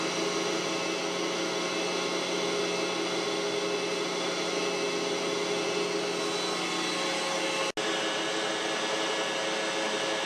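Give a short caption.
Metal lathe running steadily under power while single-point threading a C-clamp screw blank at 8 threads per inch: a constant machine hum and whine with several steady tones.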